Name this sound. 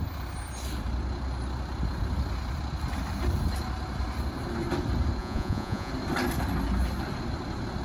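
garbage truck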